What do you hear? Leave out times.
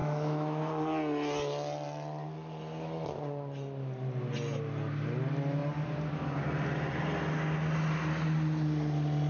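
Racing car engines running hard.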